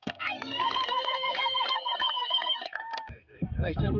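Ululation: a high, rapidly trilling call held for about two seconds, over clapping from a crowd, as celebration. Near the end a man starts speaking.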